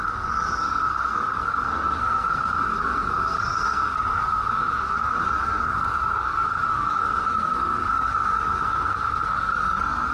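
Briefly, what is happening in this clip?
Chorus of male Brood X periodical cicadas: a steady, unbroken drone at one pitch.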